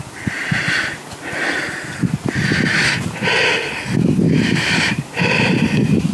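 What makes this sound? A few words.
breathing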